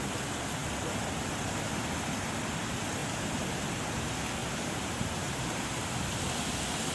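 Steady wind blowing through palm fronds, a continuous rushing rustle, with a low fluctuating rumble of wind on the microphone.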